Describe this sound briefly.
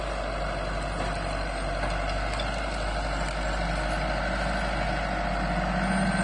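Diesel engine of an LKT 81 forestry skidder running steadily under load while it drags logs.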